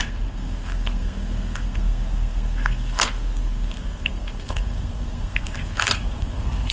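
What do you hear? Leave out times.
Tortoise biting into food.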